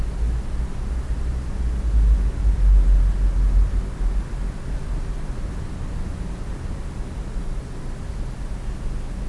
cologne, inside minoriten kirche, silence
inside the church in the afternoon - silence surrounded by the dense city traffic noise
social ambiences/ listen to the people - in & outdoor nearfield recordings
29 September, ~18:00